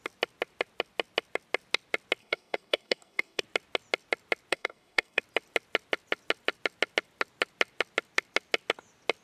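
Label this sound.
stick tapping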